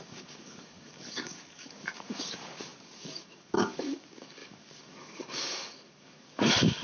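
French bulldog snuffling and breathing noisily in short irregular puffs while being petted, with a louder puff near the end.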